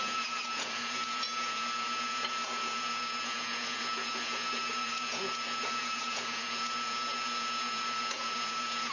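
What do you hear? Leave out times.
An electric forging machine hums steadily.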